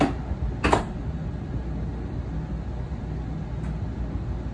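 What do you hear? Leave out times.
N700 series Shinkansen pulling out, heard from inside the vestibule: a steady low rumble as it gets under way.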